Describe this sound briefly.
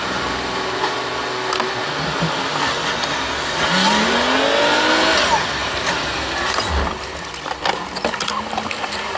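Lorry's diesel engine running in the cab.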